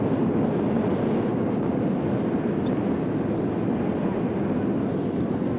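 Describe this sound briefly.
Jet engines of a Boeing 737 heard from inside the cabin on the landing rollout.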